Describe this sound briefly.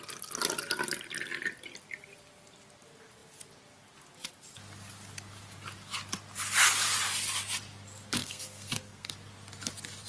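Water poured into a clear plastic bottle.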